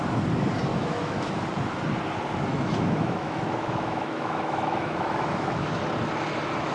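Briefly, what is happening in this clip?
Steady engine noise with faint steady hums and no distinct strikes.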